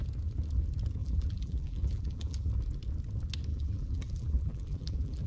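Wood logs burning in an open fireplace: a steady low rumble of flame under frequent small, irregular crackles and pops, with a few sharper snaps in the second half.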